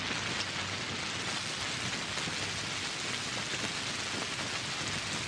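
Steady rain falling: an even hiss of many drops, with scattered single drops standing out.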